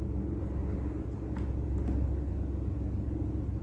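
Steady low rumble of background noise with a faint hum, plus two faint ticks about halfway through.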